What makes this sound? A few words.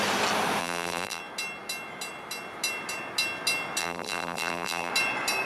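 train horn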